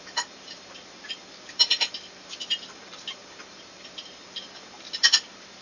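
A metal fork clicks and scrapes on a ceramic plate while a mouthful of raw meat is chewed, in scattered small ticks. About five and a half seconds in comes one short, louder sound as he moves away from the plate.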